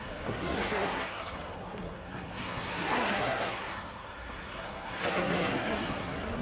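Small sea waves washing up onto the sand, swelling and easing every two to three seconds, with wind rumbling on the microphone.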